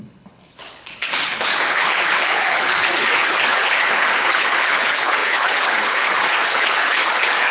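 Audience breaking into applause at the end of a live performance: after about a second of near quiet, a sudden start of many people clapping, then dense, steady applause.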